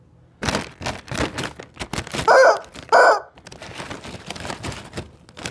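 Two loud, short squawks from a squeezed rubber chicken toy, about two and two and a half seconds in, over steady crinkling and rustling of a plastic chip bag.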